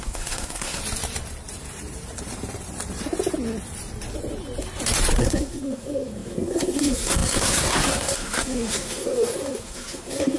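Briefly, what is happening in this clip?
A flock of Indian high-flying pigeons cooing, with many low warbling coos overlapping. A few brief, loud rustling noises break in.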